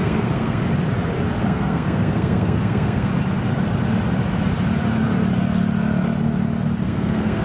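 Steady low engine drone and road noise of a motorcycle moving through town traffic, a little louder partway through.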